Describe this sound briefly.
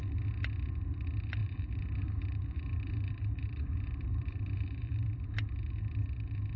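Wind buffeting the microphone of an action camera on a moving bicycle: a steady low rumble.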